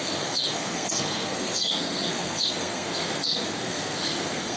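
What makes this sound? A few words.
bird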